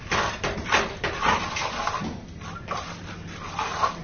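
Steel trowel scraping over wet neat-cement paste on a plastered wall, in repeated smoothing strokes as the surface is finished smooth.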